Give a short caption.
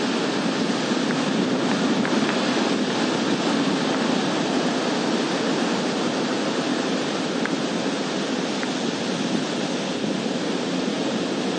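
Sea surf breaking on the shore in a steady, continuous wash, with some wind noise mixed in.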